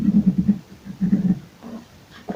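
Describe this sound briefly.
Low vocal sounds from an animal, most likely a pet, coming in several irregular bursts.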